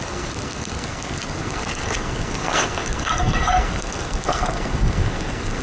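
Pancake sizzling in a cast iron skillet over a wood campfire, with the fire crackling and the sharp clicks of a spatula against the pan. A few brief squeaky tones come about halfway through.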